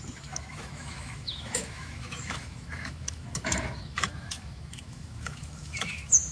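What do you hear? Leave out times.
Small birds chirping now and then in short high notes, with scattered sharp clicks of spoons against plates.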